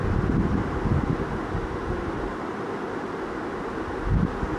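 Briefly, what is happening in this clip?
Low, uneven rumble on the phone's microphone, like air buffeting it, over a steady hiss.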